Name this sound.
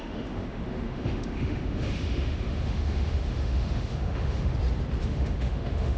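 train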